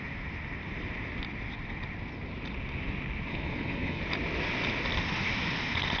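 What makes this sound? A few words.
wind noise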